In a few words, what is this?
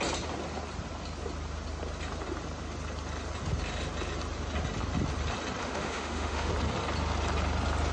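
forklift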